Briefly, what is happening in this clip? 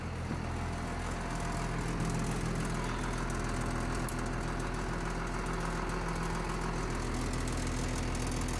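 1996 Blue Bird school bus engine idling steadily, heard from inside the cab.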